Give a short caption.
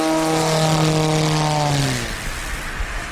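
A Valach 280 B4 four-cylinder engine and propeller on a giant radio-controlled Piper Clipped Wing model plane in flight.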